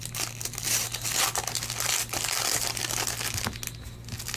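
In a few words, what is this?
card pack wrapper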